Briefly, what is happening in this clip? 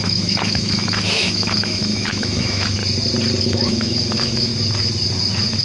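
Crickets chirping in one steady high trill, over a low steady hum, with scattered footsteps and small clicks as someone walks.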